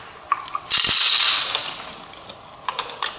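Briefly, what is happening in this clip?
A series of sharp wet splashes and slaps from hands rinsing and handling freshwater pearl mussels and pearls in water, about seven in all.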